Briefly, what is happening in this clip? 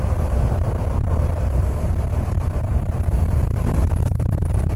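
Scania K410 coach running at speed, heard from on board.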